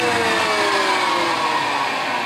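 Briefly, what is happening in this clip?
Delta 6-inch jointer running at speed together with the shop's dust collector rushing air through the ducting.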